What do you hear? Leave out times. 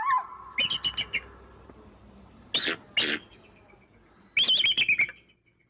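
Bald eagle calling.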